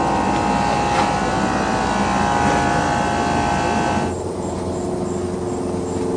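A steady, droning machine hum made of several tones, which cuts off abruptly about four seconds in. After it comes a quieter background with a high insect-like chirp repeating about three times a second.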